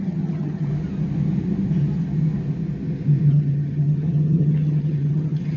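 Steady low rumble of a commercial telescopic pool enclosure's sections rolling along their ground tracks as it is pushed open by hand.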